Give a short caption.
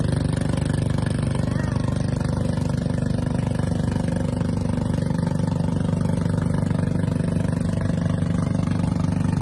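Boat engine running steadily at idle, an unbroken low hum.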